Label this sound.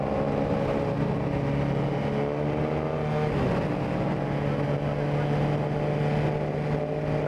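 motorcycle engine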